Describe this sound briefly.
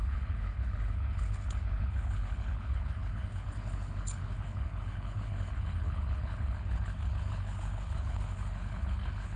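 A vehicle engine idling: a low, steady rumble that holds without break.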